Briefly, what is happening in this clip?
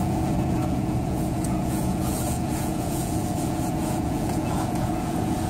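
Steady low hum of a vehicle's engine running, heard inside the cabin, with faint rubbing and rustling now and then.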